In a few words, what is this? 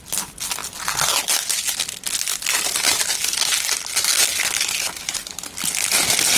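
shrink wrap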